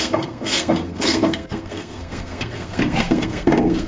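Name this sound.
ratchet wrench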